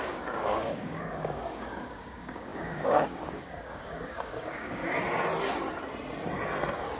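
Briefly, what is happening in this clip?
Skateboard wheels rolling and carving around the walls of a concrete skate pool.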